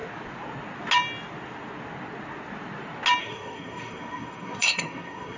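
Metal knife and cake server clinking against the cake plate: three sharp clinks with a brief ring, the last a quick double clink.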